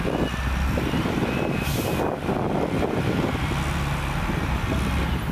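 Wind buffeting the microphone in gusts, over the low running of a front-end loader's engine, with a brief hissy gust about one and a half seconds in.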